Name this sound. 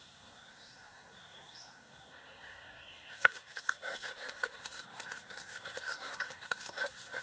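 grinding stone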